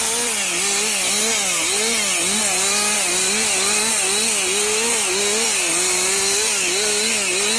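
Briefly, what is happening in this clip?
Two-stroke chainsaw running at high revs while limbing a felled tree.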